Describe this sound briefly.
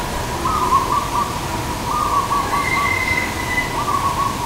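Dove cooing.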